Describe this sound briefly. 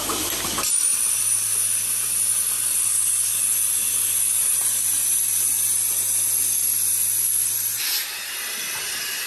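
Milking-parlour machinery: a steady hiss with a low hum underneath, from the milking system's vacuum line and clusters at work. The level and hum shift abruptly a few times.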